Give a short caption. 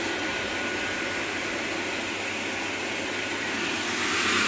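Salvaged range hood extractor fan running on its high-speed winding: a steady rush of air over a low motor hum.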